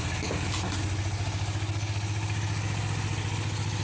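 Wooden fishing boat's engine running steadily as the boat motors past on the river, a low hum with a fast, even throb.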